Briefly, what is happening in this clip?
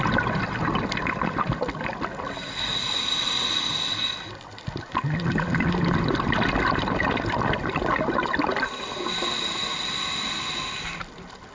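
Scuba diver breathing through a regulator underwater.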